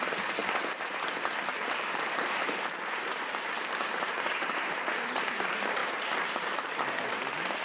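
Audience applauding, breaking out suddenly right at the start and then holding steady with a dense patter of many hands clapping.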